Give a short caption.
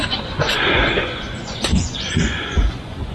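A person breathing hard.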